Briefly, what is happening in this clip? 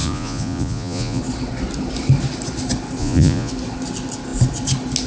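Scattered light knocks and clicks of small household objects being handled.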